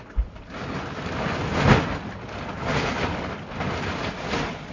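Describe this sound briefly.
Thin clear plastic wrap crinkling and rustling as it is pulled and bunched off a foam mattress topper. It is a continuous crackle with a few brief lulls.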